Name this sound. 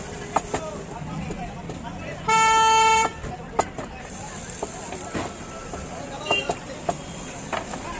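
vehicle horn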